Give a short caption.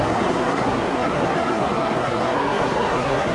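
Ocean surf.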